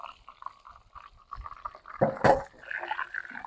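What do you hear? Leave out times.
Hot frying oil sizzling and crackling in a pan as breaded chicken Kievs are lifted out.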